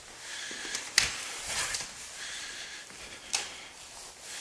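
A door being opened: two sharp clicks about two and a half seconds apart, the first the louder.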